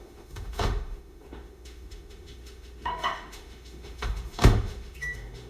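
A handful of separate sharp knocks and bumps, the loudest about three-quarters of the way through.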